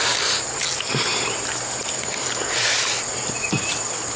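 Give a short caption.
Corn kernels clicking and pattering as they are thumbed off a cob into a cupped hand, in short irregular ticks. Under them runs a steady high-pitched insect drone.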